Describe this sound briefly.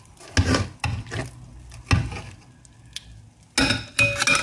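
A serving spoon scraping and knocking against a nonstick pan as fish and okra stew is scooped out, in five short bouts of clatter.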